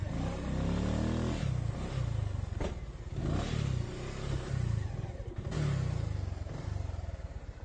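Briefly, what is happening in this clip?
Motorcycle engine running under throttle over a rough, rocky trail, its pitch rising and falling several times as the rider opens and closes the throttle.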